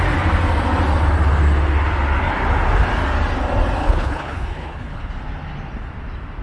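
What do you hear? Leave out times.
A passing vehicle.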